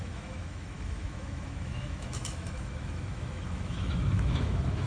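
A jump rope slapping the dirt a few times around two seconds in, then stopping, over a steady low rumble that grows louder near the end.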